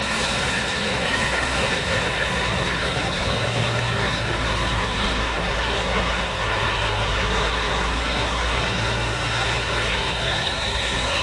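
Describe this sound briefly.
Caterpillar C12 inline-six turbo diesel engine of a Sterling L9500 semi truck running steadily at idle.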